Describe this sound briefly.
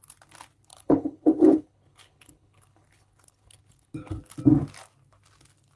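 Wet green slime made from a powder-and-water kit, squeezed and stretched by hand in a glass bowl: sticky crackling and tearing.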